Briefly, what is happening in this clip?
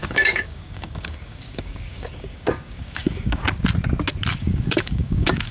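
Cleaver chopping boiled corn cobs into pieces on a round wooden chopping board: a string of sharp, irregular chops, some in quick succession.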